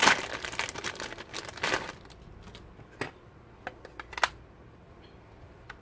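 Metallised anti-static bag crinkling as a new laptop hard drive is unwrapped, for about two seconds, followed by a few light clicks as the bare drive is handled.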